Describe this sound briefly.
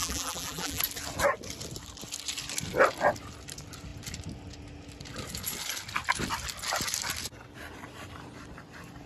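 Dogs playing together.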